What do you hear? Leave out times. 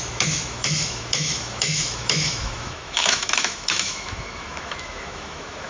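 Hammer knocking against a cabin's wooden wall boards in quick, irregular runs of strikes.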